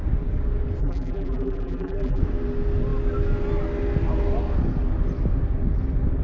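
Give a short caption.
Wind buffeting the microphone and tyres rolling on asphalt as a mountain bike rides downhill.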